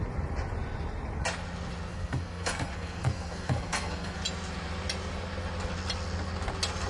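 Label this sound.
soil compactor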